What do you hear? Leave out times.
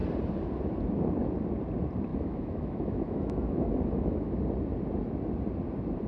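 Small surf breaking and washing up over a sandy shore, heard as a steady rushing noise, with wind rumbling on the phone's microphone.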